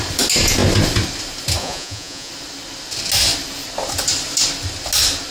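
Handling keg fittings and tubing while connecting a beer line to a keg: a scattered series of short clicks and knocks, about seven, with quiet gaps between.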